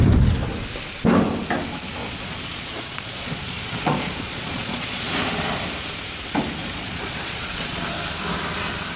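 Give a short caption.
Ribeye steaks sizzling steadily on the hot grates of a gas grill. A few sharp metal knocks and clanks come through it.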